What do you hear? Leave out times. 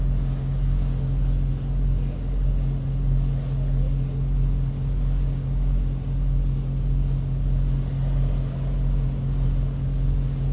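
Boat engine running steadily at constant speed, a loud low drone, with wind and water noise over it.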